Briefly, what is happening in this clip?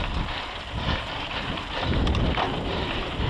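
Wind buffeting the camera microphone over the rumble of mountain-bike tyres on a dry dirt singletrack descent.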